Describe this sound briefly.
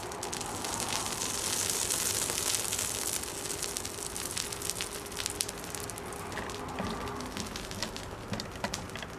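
Petrol-soaked gingerbread man figure burning on a sheet of foil: the flames crackle with many small pops over a steady hiss.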